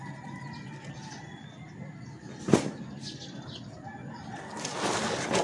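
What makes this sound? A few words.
chicken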